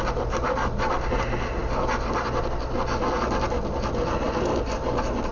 Sound effects > Objects / House appliances
OBJWrite-Blue Snowball Microphone Retractable Pen, Writing Nicholas Judy TDC
A retractable pen writing.
write, foley, Blue-brand, Blue-Snowball, retractable-pen